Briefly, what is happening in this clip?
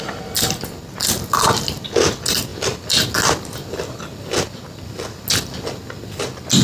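Close-up eating sounds of chicken biryani eaten by hand.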